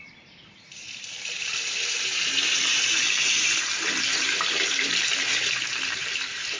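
Tap water running into a white sink and splashing over a hand held under the stream, draining away. The rush starts about a second in and stops abruptly near the end.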